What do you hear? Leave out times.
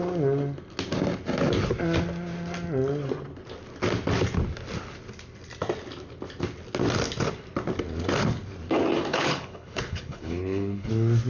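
A parcel's packaging being handled and pulled open by hand.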